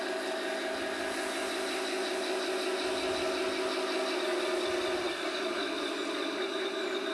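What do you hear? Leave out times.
Simulated tank engine sound from the onboard sound unit of a Tamiya 1/16 full-option RC Tiger I, played through its small speaker while the model drives.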